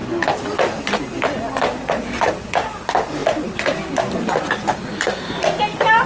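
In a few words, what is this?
horse hooves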